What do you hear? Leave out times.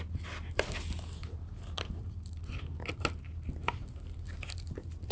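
Hands handling a plastic disc case in clear plastic wrapping: scattered sharp clicks and crinkles of plastic at irregular intervals.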